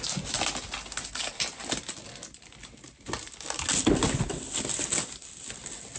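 Plastic wrap being torn and peeled off a DVD box set, crinkling and crackling, with a sharp crack at the start and louder crinkling about four seconds in.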